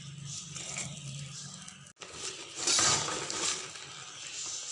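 Raw peanuts poured into a metal wok of heated coarse salt, rattling and clinking onto the salt and pan, loudest about three seconds in.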